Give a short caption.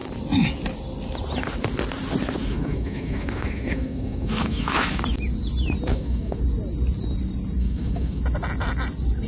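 Steady high-pitched chorus of insects buzzing in the grass, with a few brief knocks and rustles.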